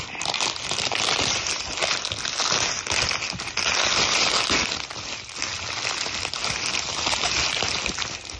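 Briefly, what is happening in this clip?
Plastic poly mailer crinkling and rustling as it is torn open and handled, in irregular crackles.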